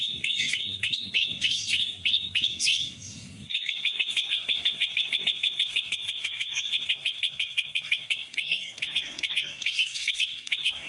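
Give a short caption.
Caged prenjak (a small tailorbird/prinia-type warbler) singing.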